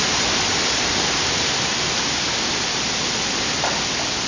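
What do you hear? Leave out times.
Light summer rain falling on tree leaves.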